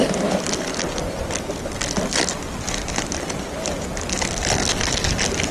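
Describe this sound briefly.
Crinkling and rustling of a small packet being handled.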